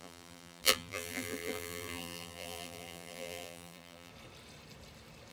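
A sharp clack about half a second in, then water from a garden hose rushing into a camper van's fresh-water tank fill inlet, with a few small clicks, slowly fading.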